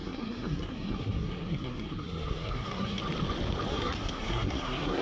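A Penn Slammer 5500 spinning reel being cranked quickly, giving a fine rapid ticking. Under it is a steady rumble of wind on the microphone and surf, which slowly grows louder.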